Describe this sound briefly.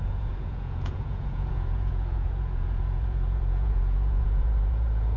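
Lorry cab interior: the diesel engine and road noise rumble steadily as the truck rolls along.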